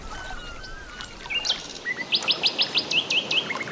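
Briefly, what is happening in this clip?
Canoe paddle strokes swishing through the water a few times, with songbirds calling from the shore.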